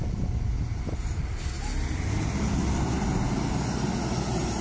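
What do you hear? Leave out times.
VDL Citea city bus pulling away from a stop.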